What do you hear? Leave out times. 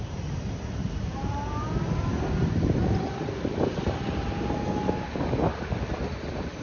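Wind buffeting the microphone of a moving scooter, with steady road and traffic noise and snatches of voices.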